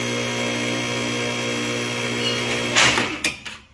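Electric hydraulic pump motor of a car lift running with a steady hum while it raises the car. About three seconds in it cuts off with a sharp clunk and rattle.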